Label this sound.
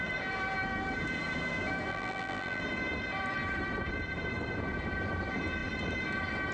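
ambulance siren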